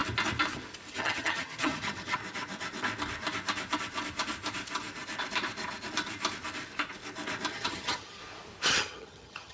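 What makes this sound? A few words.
wire brush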